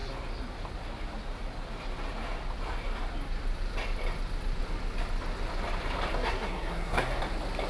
Diaohe Market, Zhongzheng Dist., Keelung City - in the market
Traffic Sound, Vendors, Walking in the market